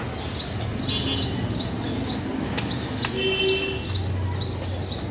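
A bird chirping repeatedly in quick, even calls, with two sharp knocks about three seconds in from a knife blade striking palmyra palm fruit.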